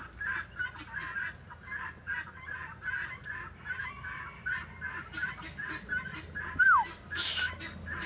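Domestic geese calling in a quick run of short honks, several a second. A single falling whistle comes about six and a half seconds in, and a brief loud hiss just after.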